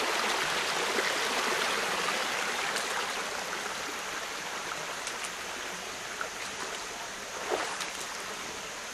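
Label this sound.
river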